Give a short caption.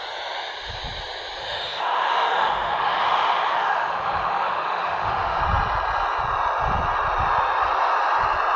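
Hiss from an FM handheld radio's receiver, a Kenwood TH-D72A on a whip antenna listening to the SO-50 satellite's downlink, with faint wavering signals buried in the noise.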